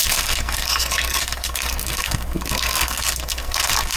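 Trading card pack wrappers crinkling as the packs are handled and pulled from the rack pack's wrapping: a continuous run of crackly rustles.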